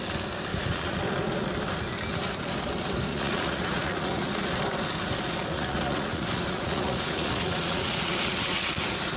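Electric unicycle rolling along a dirt path: a steady low rumble of the tyre on the loose surface, with light wind on the microphone.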